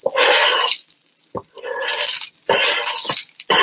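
Spatula scraping across an electric griddle, pushing off grease in several short strokes, with a couple of sharp taps in between.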